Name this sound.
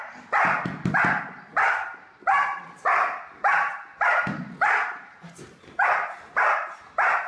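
dog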